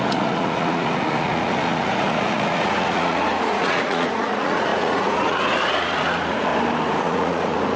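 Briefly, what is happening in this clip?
Engines of cruise vehicles passing slowly on a street.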